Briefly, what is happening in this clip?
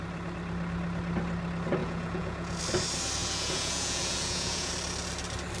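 John Deere backhoe loader's diesel engine running steadily as the boom and bucket work through reeds, its note strengthening in stretches.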